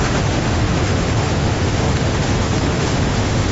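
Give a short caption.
Harsh noise wall: a loud, dense, unchanging wall of distorted noise that fills every pitch, with a heavy low rumble beneath a hissing top.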